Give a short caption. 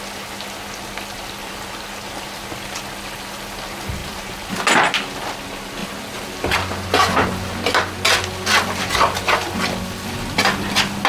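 Food frying with a steady sizzle in a wide steel pan over a gas burner.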